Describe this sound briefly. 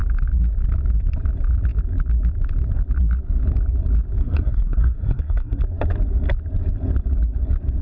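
Steady wind rumble on the microphone while riding a cyclocross bike, under the bike's road noise, with scattered small clicks and rattles throughout.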